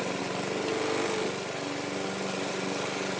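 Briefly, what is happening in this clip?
Lawn mower engine running steadily with a droning hum.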